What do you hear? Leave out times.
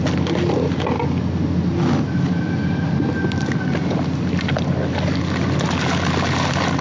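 Gritty concrete chunks crumbling and being mixed by hand in a tub of water.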